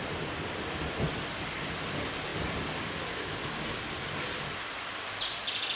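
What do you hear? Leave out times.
Steady rain falling during a thunderstorm.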